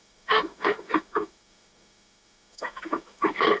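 A few faint, short clicks and taps in two small clusters, about half a second in and again near the end; the later ones run straight into the start of speech.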